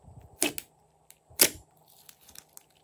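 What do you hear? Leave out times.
Hands squishing, poking and stretching thick glitter slime, giving sharp wet pops and clicks at irregular intervals.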